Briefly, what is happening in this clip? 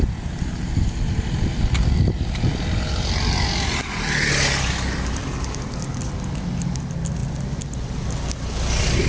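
Road traffic, motorcycles among it, passing over a heavy steady low rumble.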